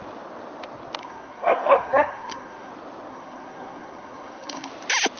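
Young dog making three short whining yelps about two seconds in, then a brief, loud, breathy huff near the end.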